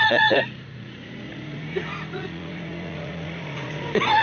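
Four-wheeler (ATV) engine running with a steady low hum, drowned out by loud shouting at the start and again near the end.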